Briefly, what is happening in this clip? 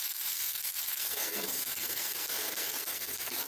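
Chopped onion sizzling in hot oil in a frying pan. A metal spatula scrapes and knocks against the pan as the onion is stirred.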